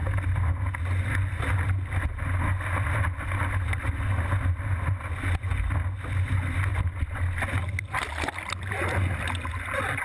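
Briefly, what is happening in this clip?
Water rushing and spraying past the nose of a surfboard riding a wave, with wind buffeting the board-mounted GoPro's microphone: a steady low rumble under a hiss of spray.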